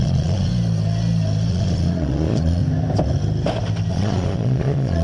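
Minivan engine running hard, heard from inside the stripped-out cabin: steady at first, then its pitch rising and falling as the throttle is worked. A few sharp knocks sound about two and a half to three and a half seconds in.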